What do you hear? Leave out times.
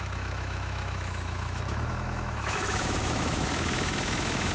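Tractor engine running steadily.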